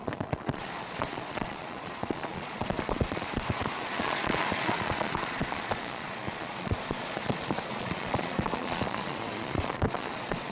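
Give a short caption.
Rain falling steadily, a dense patter of individual drops hitting close by over a constant wash.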